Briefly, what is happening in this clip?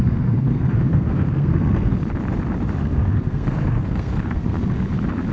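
Steady engine and road noise of a vehicle driving along a road.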